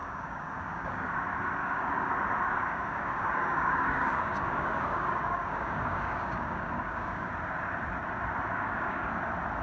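Road traffic passing on a nearby bridge: a steady hiss of tyres that swells from about one and a half to five seconds in, then holds.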